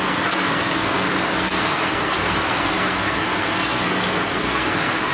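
Steady low hum of room noise with a few faint, sharp clicks, as a metal hole-cutter and tape measure are handled.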